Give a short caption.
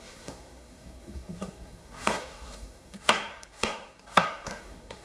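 Chef's knife cutting red potatoes into small pieces on a wooden cutting board.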